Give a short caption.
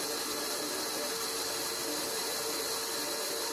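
Large bandsaw running steadily, its blade cutting lengthwise through a thick wooden beam fed by hand, with a constant hiss and hum.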